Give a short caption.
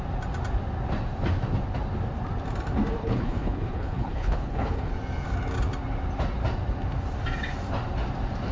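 Kintetsu 1010 series electric train running along the line, a steady rumble with scattered sharp clicks from the wheels on the track, heard from inside the front car.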